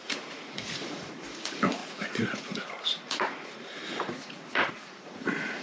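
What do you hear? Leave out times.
Playing cards being handled on a wooden table: scattered light clicks and taps.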